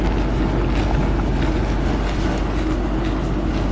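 A steady low electrical hum with a constant background hiss, with only faint mouth sounds of a pani puri being chewed over it.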